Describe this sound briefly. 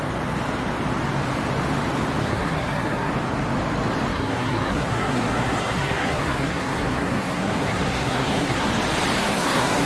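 Steady city road traffic.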